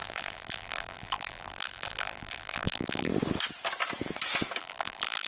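Hi-Lift jack being worked, its climbing pins clicking along the perforated steel bar about two or three times a second as it raises the rear of the car. A brief metallic squeal comes near the end.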